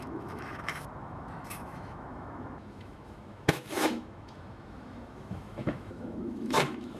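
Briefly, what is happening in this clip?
Wide adhesive tape being pulled off the roll in a series of short, loud rips, some coming in quick pairs.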